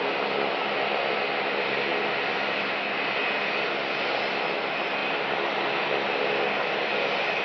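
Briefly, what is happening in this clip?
Jet engines of an Airbus A321 airliner running at taxi idle: a steady rushing hiss with a faint thin high whine.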